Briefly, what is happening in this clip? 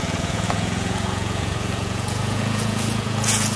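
A motor vehicle engine running steadily.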